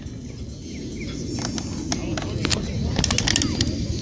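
Outdoor ambience of a youth soccer match: faint, distant players' and spectators' voices over a low steady background noise, with a quick run of sharp clicks about three seconds in.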